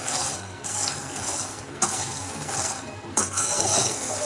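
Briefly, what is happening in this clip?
Puffed makhana (fox nuts) being stirred in a metal pan, the dry seeds rustling and scraping against the metal in repeated sweeps as they finish roasting to crunchiness.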